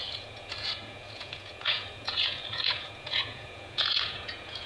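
Dry, crunchy fried namkeen pieces sliding off a ceramic plate and dropping into a glass bowl in a string of short, light rattles and clicks, the loudest cluster about four seconds in.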